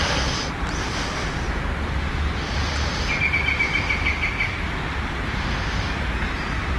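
Outdoor park ambience: a steady low rumble with small birds chirping, and a rapid ticking bird trill about three and a half seconds in that lasts just over a second.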